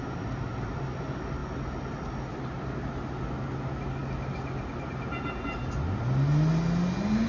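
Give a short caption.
Electric light rail train standing at the platform with a steady low hum.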